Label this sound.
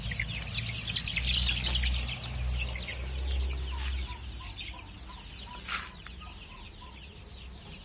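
chicks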